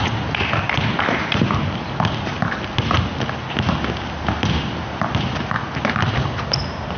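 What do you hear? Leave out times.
Basketballs bouncing on the court as players dribble through a drill, a run of irregular sharp thuds.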